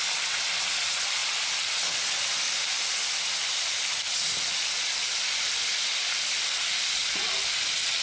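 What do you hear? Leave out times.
Masala-coated fish pieces frying in hot oil in a steel kadai, a steady loud sizzle throughout.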